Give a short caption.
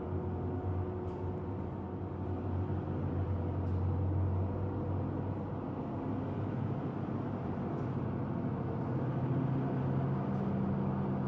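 Diesel-electric locomotive engines running as a string of locomotives creeps closer, a low steady drone that grows gradually louder.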